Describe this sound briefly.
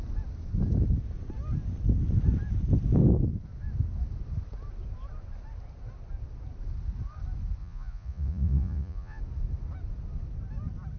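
Canada geese honking over and over as a flock comes in toward the decoys.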